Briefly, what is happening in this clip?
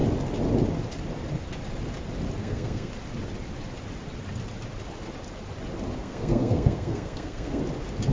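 Steady rain falling.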